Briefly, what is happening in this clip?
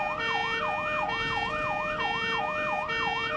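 Ambulance siren sounding a fast, continuous up-and-down warble, heard from inside the ambulance's cab while it drives at speed, with road noise underneath.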